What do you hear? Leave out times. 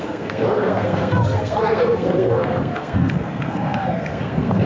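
Indistinct chatter from spectators and nearby people.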